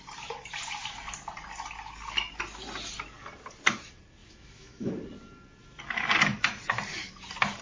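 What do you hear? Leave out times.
A manual lever-arm citrus juicer is loaded and worked with sweet lime halves. Its metal cone and cup and a strainer bowl clatter and knock, and juice trickles into a cup. The handling comes in three spells.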